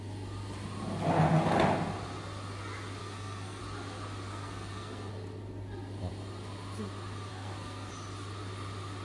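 Ultrasonic welding machine standing by with a steady low hum. About one and a half seconds in, a short louder burst of noise, then a couple of faint clicks.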